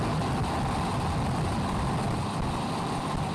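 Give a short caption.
Motorcycle riding, with the engine running and wind rushing over a chest-mounted camera's microphone.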